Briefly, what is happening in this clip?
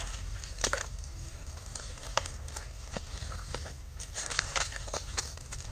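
Hands digging and scooping through wet, watery mud: a dense, irregular run of short wet squelches and sloshes over a steady low rumble.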